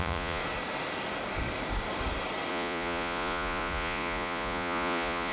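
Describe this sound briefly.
Boeing 737 airliner's jet engines at takeoff thrust, a loud roar with a steady high whine.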